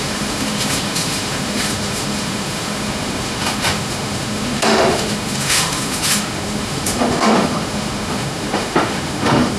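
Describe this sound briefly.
Kitchen clatter: scattered knocks and clicks of dishes, utensils and cupboards being handled at a counter.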